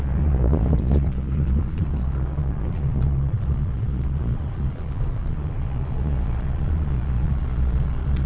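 Wind blowing across the camera microphone, a steady low rumble.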